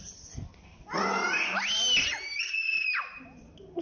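A child screams: a very high-pitched shriek that starts about a second in, rises, and holds for about two seconds before breaking off.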